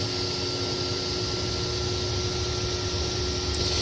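Creality Ender 3 V3 SE 3D printer running after its print job is resumed: a steady hum of its cooling fans and stepper motors with a faint high whine over a soft hiss, the whine stopping just before the end.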